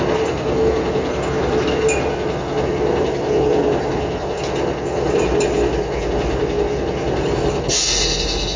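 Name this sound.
formwork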